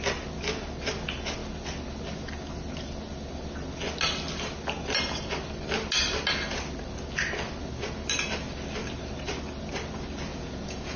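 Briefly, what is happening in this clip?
Eating sounds: a metal fork clinking and scraping on a ceramic plate at irregular intervals, with soft chewing in between.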